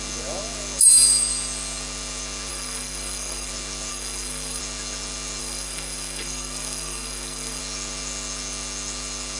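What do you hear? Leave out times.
Steady electrical mains hum in the recording, a low buzz with several overtones, left in because the noise could not be removed.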